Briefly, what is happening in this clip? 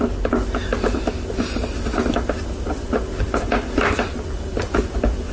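Irregular clicks and knocks of the plastic housing and small parts of a Bissell PowerForce Bagless upright vacuum being handled and fitted together, some of them sharp taps. A screwdriver is being handled among the parts.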